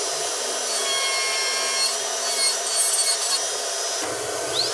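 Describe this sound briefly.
Dental lab rotary handpiece with a bur grinding the plastic of a custom anti-snoring oral appliance: a steady rasping with a thin high whine.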